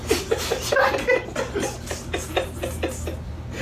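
Stifled, muffled laughter and snorts from people holding water in their mouths, breaking into open laughter near the end.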